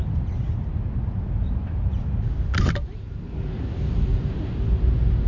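Low rumble of wind buffeting the microphone while riding a bicycle along a paved path, with the tyres rolling underneath. A brief sharp noise comes just under three seconds in.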